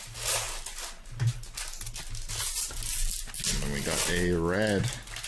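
Trading-card packs being torn open and cards handled: plastic wrappers crinkle and rustle in irregular bursts. A short drawn-out vocal sound comes near the end.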